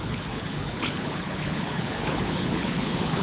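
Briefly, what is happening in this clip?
Distant road traffic: a low engine hum over steady road noise, growing gradually louder.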